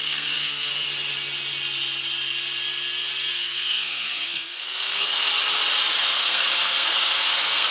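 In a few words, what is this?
angle grinder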